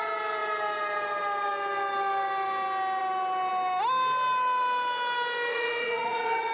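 Fire engine siren wailing loudly: a rich, many-toned wail that slides slowly down in pitch, jumps back up about three and a half seconds in and slides down again, with a fainter second tone rising near the end.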